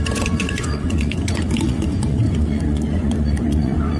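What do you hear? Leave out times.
Thick green chutney poured in a thin stream into a ceramic bowl.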